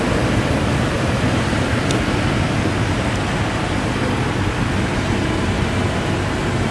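2016 Toyota Land Cruiser's 5.7-litre V8 idling steadily, a low even hum under a steady hiss of room noise.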